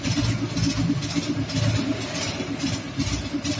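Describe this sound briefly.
An engine running steadily with a fast, even throb.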